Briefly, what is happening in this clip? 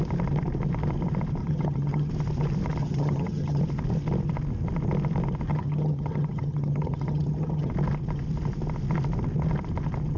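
Steady, loud wind buffeting the microphone and tyre rumble on wet gravel and snow as a mountain bike descends at speed, with small knocks and rattles from the rough track.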